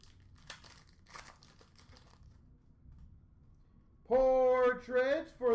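Crinkling rustles of a trading-card pack wrapper being torn and handled, in several short bursts over the first two seconds or so. A loud, drawn-out voice then starts about four seconds in.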